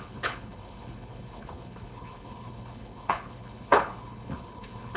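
Kitchen knife chopping cooked bacon on a wooden cutting board: a few separate knocks of the blade on the board, the loudest about four seconds in. The knife is one she thinks needs sharpening.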